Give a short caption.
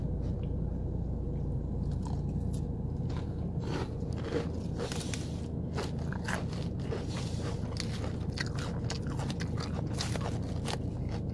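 Someone chewing and crunching food close to the microphone: irregular sharp crunches and mouth clicks, with a few longer crackly crunches.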